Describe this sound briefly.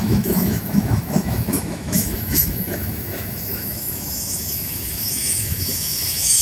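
Freight cars of a mixed manifest train rolling past on a curve: a steady rumble of wheels on rail with scattered clicks.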